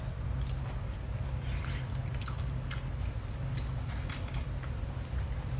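A person chewing a mouthful of battered fried squid close to the microphone: wet, squishy chewing with scattered small crunches and clicks, over a steady low hum.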